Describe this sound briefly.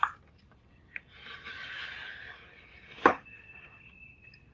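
Hand-held edge banding trimmer shaving the overhanging wood veneer edge banding flush with a board's edge: two scraping strokes with sharp clicks and knocks between them.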